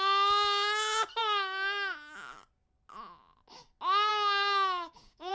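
A baby crying: four long wails, each falling in pitch at its end, with short faint sobs between the second and third.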